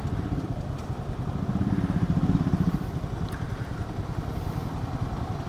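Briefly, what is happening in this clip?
Motorcycle engine running while riding.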